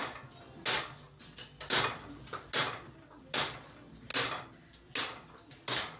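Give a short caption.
A hand-forged 5160 steel ring-pommel sword chopping repeatedly into a wooden post.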